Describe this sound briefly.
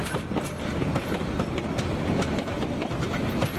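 Tista Express passenger train's coaches rolling by, wheels clattering steadily over the rail joints.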